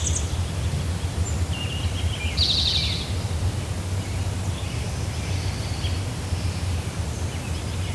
Sherwood Forest - Quiet Morning
Some people are night owls, some are early birds -- it's genetic; you can't help what you are. I find the early morning wonderfully fresh and inviting, with the trees full of life in the morning sun -- and very little else moving.
Major elements:
* Birds (crows, starlings, chickadees, seagulls, finches, an owl, a woodpecker, and several others I can't identify)
* Cars and trucks
* Airplanes (jet and prop)
* Dogs
* A rainshower ends the recording session